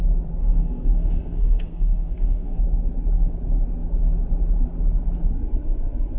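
Low rumble of a stopped car idling, heard from inside the cabin, with a steady hum that stops about five and a half seconds in and a few faint ticks.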